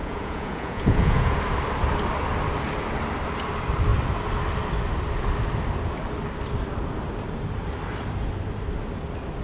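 City street traffic noise, a steady hiss and rumble of passing cars. Louder low rumbles come about a second in and again near the end.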